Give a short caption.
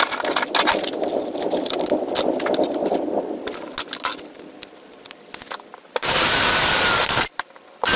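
Metal pliers and cutters clinking and clattering against each other and the wooden rack as they are handled and hung, in a string of short clicks and knocks.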